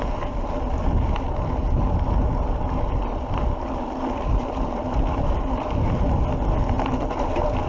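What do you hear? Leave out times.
Mountain bike rolling along a dirt road, its tyre and drivetrain noise under gusty wind buffeting the microphone, with a few light clicks from bumps.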